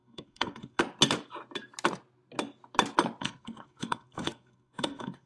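Metal espresso machine parts being handled and fitted: a run of irregular clicks, knocks and clinks as the portafilter and fittings are pushed against the machine's group head.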